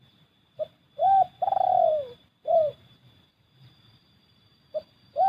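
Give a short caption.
Spotted dove (terkukur) cooing.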